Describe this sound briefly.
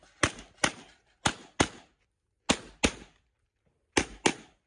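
Pistol shots fired in quick pairs and short strings.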